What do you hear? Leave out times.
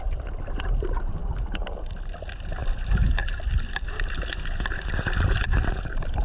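Underwater sound picked up by an action camera submerged among reef fish: a heavy muffled rumble of moving water with steady crackling clicks and gurgling bubbles throughout.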